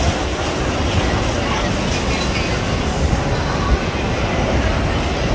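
Steady low rumble of outdoor background noise with faint voices of people talking in the distance.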